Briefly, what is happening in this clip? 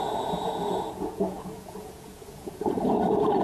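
Scuba regulator exhaust.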